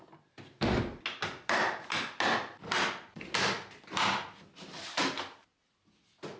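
Hard plastic tool boxes and cases being handled: a quick string of about a dozen sharp knocks and clacks, a near-silent pause, then one or two more near the end.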